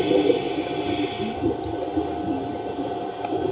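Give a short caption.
Underwater sound of faint crackling and bubbling.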